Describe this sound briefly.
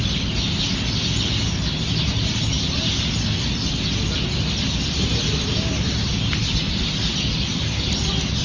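Steady outdoor background noise: a low rumble under a constant high hiss, with no distinct events.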